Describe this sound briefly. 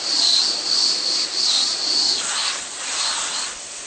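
Garden hose spray nozzle spraying water hard against the metal compartment and underside of a motorhome, a steady hiss.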